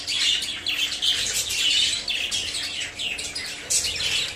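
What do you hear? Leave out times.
A flock of budgerigars chattering, a constant stream of short, high chirps overlapping from many birds.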